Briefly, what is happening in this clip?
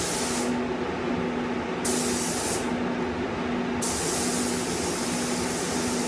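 Compressed-air hiss of a gravity-feed paint spray gun applying paint, in long bursts with several brief breaks where the trigger is released. Under it runs a steady hum that pulses regularly.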